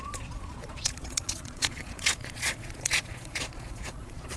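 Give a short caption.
A person eating close to the microphone: chewing.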